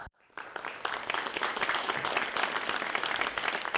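Audience applauding, many hands clapping at the end of a talk. It starts about half a second in, builds quickly and stays steady.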